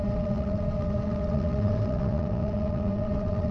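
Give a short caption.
Seven-inch FPV quadcopter's brushless motors and propellers whining at a steady cruising throttle, heard from the onboard camera along with a rush of wind.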